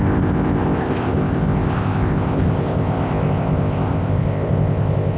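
Dirt-track race trucks running laps on a dirt oval, a steady engine note from the field over a haze of track and grandstand noise.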